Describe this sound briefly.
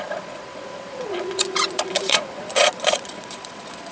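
Scattered clicks, taps and light rattles of small hardware and hand tools being handled at a workbench, with a few short squeaky slides, over a faint steady high tone.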